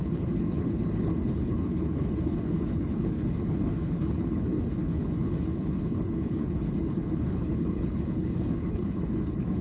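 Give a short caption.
Boeing 737-800 cabin noise: a steady low rumble of its CFM56 jet engines and airflow, with a faint thin steady whine above it.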